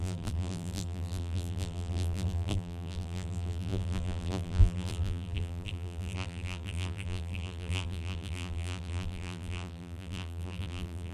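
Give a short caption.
Prairie dog biting and chewing Korean melon, picked up close by a lavalier microphone clipped to its body: a dense run of small crunches and clicks from its teeth on the fruit.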